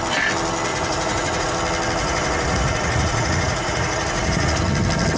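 Hydraulic drive head turning a helical pier shaft down into the soil: a steady mechanical hum made of several held pitches, with one sharp knock about half a second in.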